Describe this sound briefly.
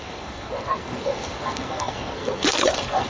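Water sounds around a kayak: drips and small splashes from the paddle, with scattered clicks and knocks of gear against the hull.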